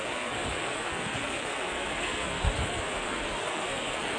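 Steady, even hiss-like rushing noise, with a single low thump about two and a half seconds in.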